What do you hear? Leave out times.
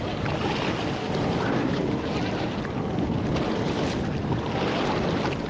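Wind buffeting the microphone over sea water washing against a small fishing boat, a steady rushing that swells and eases in gusts.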